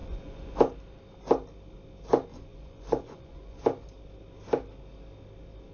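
Kitchen knife slicing garlic cloves on a plastic cutting board: sharp knocks of the blade against the board at an even pace, a little under one a second, seven strokes, the last about a second before the end.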